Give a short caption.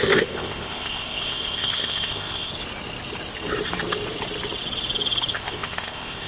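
Night insects chirping steadily in repeated pulsed trains.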